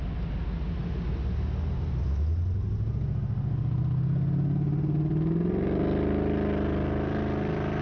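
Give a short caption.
Sports car engines at full throttle.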